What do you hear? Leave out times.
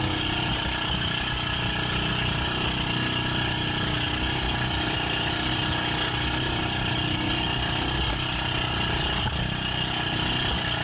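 Outrigger fishing boat's Honda engine running steadily at speed, with water rushing and spraying past the hull.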